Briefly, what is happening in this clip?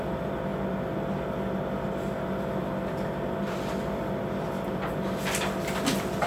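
Epson L4160 ink-tank printer's mechanism at work after a button press.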